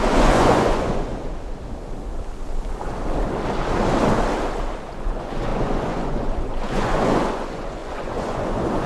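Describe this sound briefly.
Sea waves breaking and washing onto the shore.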